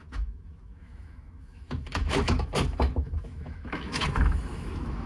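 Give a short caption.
Glass balcony door being unlatched and opened.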